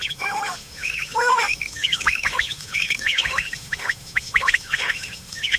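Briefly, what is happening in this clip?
Quail calling.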